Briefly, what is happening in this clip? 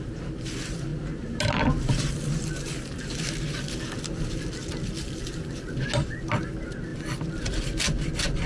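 Hand food preparation in a kitchen.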